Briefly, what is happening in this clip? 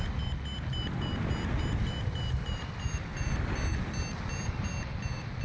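Strong wind buffeting the microphone in flight.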